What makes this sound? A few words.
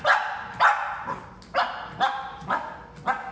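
dog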